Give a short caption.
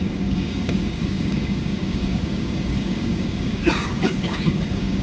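Boeing 757 cabin noise heard from a window seat: a steady low rumble of the engines and airframe.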